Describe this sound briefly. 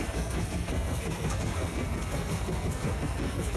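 Case steam traction engine working hard under load pulling a gang plow, its exhaust giving a rapid, even beat over a heavy low rumble.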